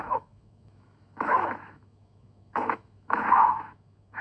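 A person's voice in four short, separate bursts, thin and narrow in range like an old film or archive recording.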